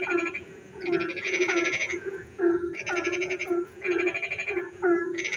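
A chorus of several frogs calling at night: a rattling pulsed call about a second long repeats every second or so, over short swooping notes and a steady lower pulsing call.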